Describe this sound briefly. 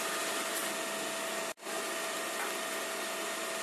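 Steady machine whir with a constant hum.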